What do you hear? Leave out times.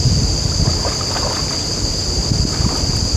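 A steady, high-pitched chorus of insects drones throughout.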